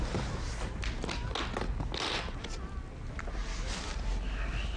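Briefcase latches clicking open in a few sharp clicks, then a louder swish as the lid lifts. A soft rustle of banknotes being handled follows.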